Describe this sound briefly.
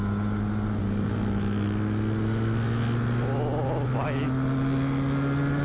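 Benelli Tornado 302R parallel-twin motorcycle engine, heard from on the bike with wind rush: it pulls steadily at cruising speed and its pitch climbs slowly.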